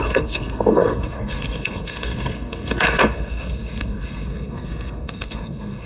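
Light rustling of paper stickers and their backing sheets as they are handled and stacked by hand, with two sharp clicks a little over two and a half seconds in.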